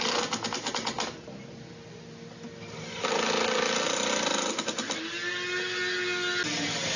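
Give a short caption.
Cordless drill driving screws into a hardwood frame in several short bursts, some of them breaking into rapid clicking.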